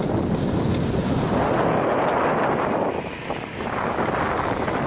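Wind buffeting the microphone of a camera on a moving bicycle: a loud, steady rumbling rush that eases briefly a little over three seconds in.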